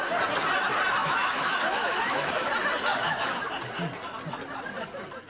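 Audience laughing, breaking out all at once and dying down over the last couple of seconds, with a single sharp knock near the end.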